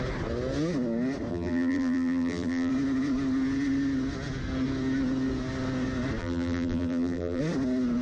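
Dirt bike engine running under load at speed on a dirt track, with the revs rising sharply and settling twice, about a second in and again about seven and a half seconds in, between stretches of steady running.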